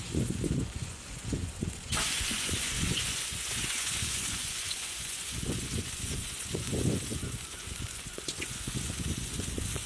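Oil sizzling steadily in a wide aluminium tray over a wood fire as boiled manioc (cassava) pieces and mustard seeds fry. The sizzle comes in suddenly about one and a half seconds in, with a couple of faint clicks, over low irregular rumbling.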